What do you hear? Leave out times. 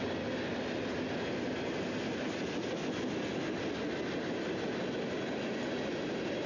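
Freight train's diesel locomotive sounding its multi-chime air horn in four blasts, warning for the crossing.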